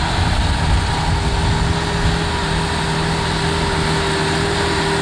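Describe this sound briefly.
Engine of a homemade tracked rice harvester converted into a rice transporter, running steadily at constant speed.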